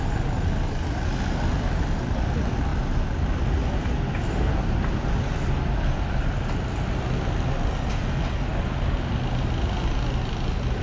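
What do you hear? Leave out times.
Steady low rumble of vehicle engines and road traffic, with no distinct events standing out.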